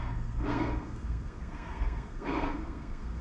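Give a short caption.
A person breathing audibly close to the microphone.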